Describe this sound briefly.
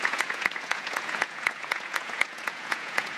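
Audience applauding, with a few loud single claps close by standing out from the crowd's clapping.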